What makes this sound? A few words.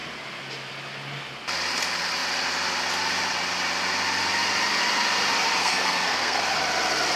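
off-road vehicle engine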